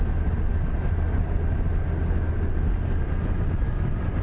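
Kawasaki Versys 1000 motorcycle riding at a steady road speed: a constant low engine drone mixed with wind and road rumble.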